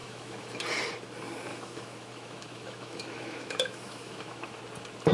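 Rubber spatula scraping Alfredo sauce out of a glass jar into a pan, with light clicks and a louder stretch of scraping and knocking near the end, over a faint steady hum.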